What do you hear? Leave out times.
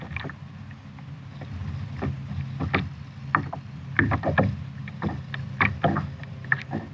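Water slapping and splashing against a plastic kayak's hull in irregular short knocks while a spotted bay bass is fought to the boat and swung aboard.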